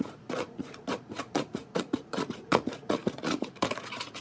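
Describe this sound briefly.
Fast, aggressive fingernail tapping and scratching close to the microphone: a dense run of quick taps over a continuous rasping scratch.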